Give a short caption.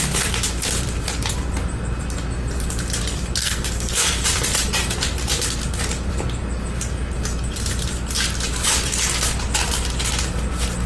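Baseball card pack wrappers being torn open and crinkled, with cards handled: irregular sharp crackles and rustles, over a steady low hum.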